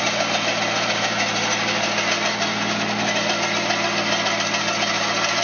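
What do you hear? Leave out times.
Avant 635 compact loader's engine running steadily while its Slanetrac hedge trimmer's reciprocating finger-bar cutter chatters through hedge growth.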